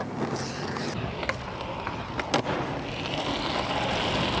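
Skateboard wheels rolling on concrete, with the board clacking against the ground: one sharp clack about one and a half seconds in, then two more in quick succession about a second later.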